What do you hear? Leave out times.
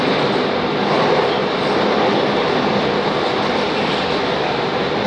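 Moscow Metro 81-740.1/741.1 articulated train running at speed through a tunnel, heard inside the car as a loud, steady rumble of wheels on rail, with a few faint clacks from the running gear.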